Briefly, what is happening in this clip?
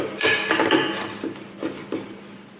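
Scissors snipping through the seal sticker on a cardboard smartphone box. Scattered sharp snips, clicks and taps from the cutting and the box being handled.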